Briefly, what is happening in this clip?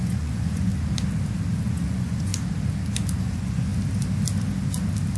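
Recorded rain-and-fireplace ambience: a steady, even rush of rain with scattered sharp crackles from a wood fire.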